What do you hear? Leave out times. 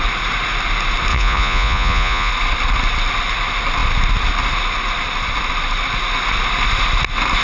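Wind and tyre noise of a soap box racer coasting downhill, heard from a camera on its nose: a steady rushing noise that grows louder as the car picks up speed, over a low rumble from the wheels on tarmac.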